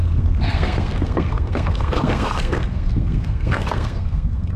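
Water splashing irregularly as a hooked striped bass thrashes at the surface beside a kayak while it is grabbed by hand, over a steady low wind rumble on the microphone.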